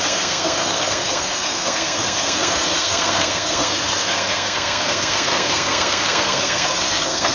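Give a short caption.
A tractor and the corn thresher it drives, running steadily and loud: an even mechanical clatter and rush over the engine's steady hum.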